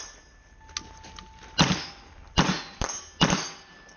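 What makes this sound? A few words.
pistol shots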